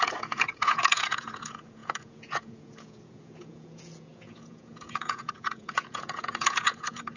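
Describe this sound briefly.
PVC pipe pieces being handled and fitted together by hand: clicks, knocks and scraping of hard plastic on plastic, mixed with light metallic clicks from a small metal hinge. The sounds come in several bursts.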